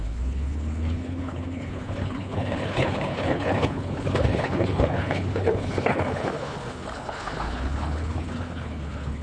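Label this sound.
wheel loader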